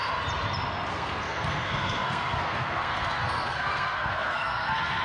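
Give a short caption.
Volleyball play in a busy gym: balls thudding off hands and the hard court floor, over a steady hubbub of players' and spectators' voices.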